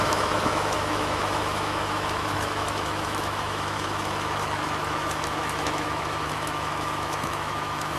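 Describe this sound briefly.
Tractor engine running steadily with a snowplough blade pushing snow.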